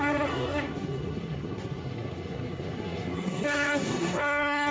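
Darjeeling Himalayan Railway toy train sounding its horn: one steady pitched toot that ends about a second in, then two shorter toots near the end, with the rumble of the train between them.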